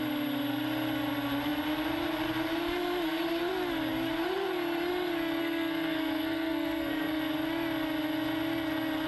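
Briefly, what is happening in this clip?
Quadcopter's motors and propellers buzzing in flight, heard close up from a camera mounted on the craft.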